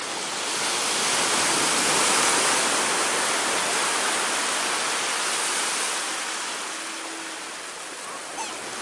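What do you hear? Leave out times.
Sea surf washing onto a beach.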